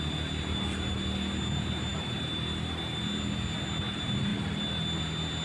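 A steady low engine drone, unbroken and shifting slightly in pitch, with a thin steady high whine above it.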